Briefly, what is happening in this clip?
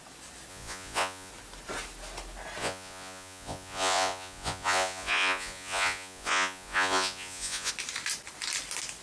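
Irregular clicks, knocks and rattles of small steel ER11 collets and their plastic cases being picked up, opened and set down on a bench. The sounds come in clusters.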